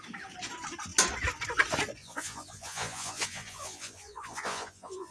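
Chickens clucking as they feed, among many sharp pecking taps, with a louder knock about a second in.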